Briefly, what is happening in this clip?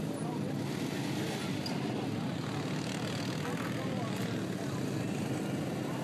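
Engines of off-road vehicles, ATVs, a dune buggy and lifted trucks, running and revving as they pass close by.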